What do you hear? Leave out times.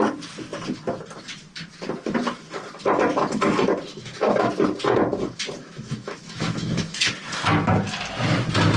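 Irregular clicks and knocks of small parts and hand tools being handled at an electrical panel.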